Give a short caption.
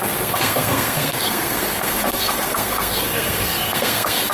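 A chicken clucking faintly in short, soft clicks as it forages.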